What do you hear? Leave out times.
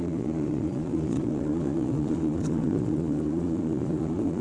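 Boeing 737 turbofan engines at takeoff thrust heard from inside the cabin over the wing: a loud, steady engine noise as the jet rolls down the runway and lifts off.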